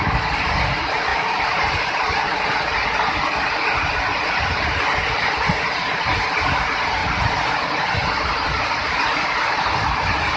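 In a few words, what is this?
wind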